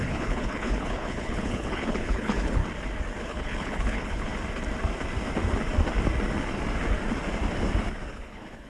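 Wind rushing over the microphone with a rolling rumble from riding an electric mountain bike on a trail. It eases off near the end.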